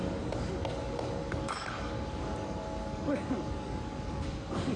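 Low steady machinery rumble with about five sharp metallic clinks in the first two seconds, some leaving a brief ringing tone, and faint voices near the middle.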